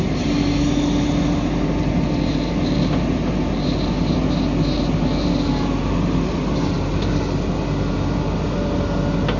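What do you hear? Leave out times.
JCB backhoe loader's diesel engine running steadily under load while it digs and loads soil.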